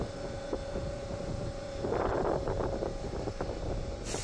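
Electric train standing at a station platform: a steady hum with scattered clicks, a brief rush of noise about two seconds in, and a hiss that sets in near the end.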